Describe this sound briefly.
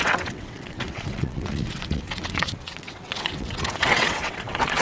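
Bicycle tyres crunching and rattling over loose gravel and black volcanic sand, in uneven surges of noise as the bike rolls along.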